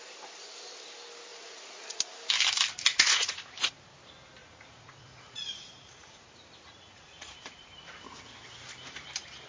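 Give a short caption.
PTFE thread seal tape pulled off its roll and wrapped around a brass fitting's threads. A faint hiss.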